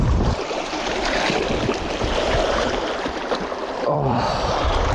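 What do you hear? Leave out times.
Muddy river running and splashing, with water sloshing around a hiking boot as it is rinsed in the current.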